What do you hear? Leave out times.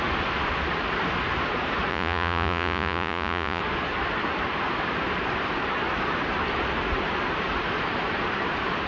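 Steady rain falling on banana plants and bare ground.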